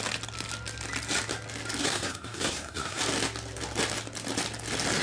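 Thin clear plastic bag crinkling and rustling in irregular bursts as hands open it and handle the red plastic tangram pieces inside.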